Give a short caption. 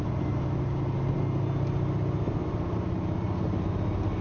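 Cabin running noise of a KiHa 261 series 1000 diesel railcar travelling at speed: a steady diesel engine drone over the rumble of the wheels on the rails.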